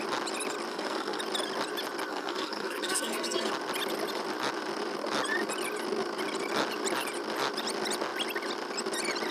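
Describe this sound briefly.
Small boat motor running with a steady, fly-like buzz, with scattered faint clicks and squeaks over it.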